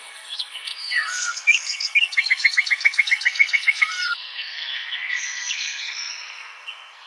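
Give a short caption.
Several songbirds singing and chirping together, with a loud, fast trill of rapidly repeated notes recurring several times.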